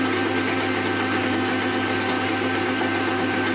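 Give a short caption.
Countertop blender blending a liquid batter of egg, sugar and oil. A few clicks of the switch come first.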